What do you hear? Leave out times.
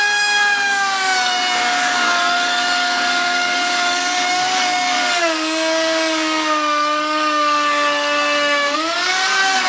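Table-mounted router with a core box bit cutting a half-round groove through a block of wood. The motor's whine drops in pitch and recovers as the bit bites into the wood.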